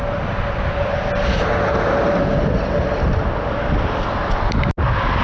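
Steady distant engine drone with a held hum, under wind rumbling on the microphone; the sound drops out for an instant near the end.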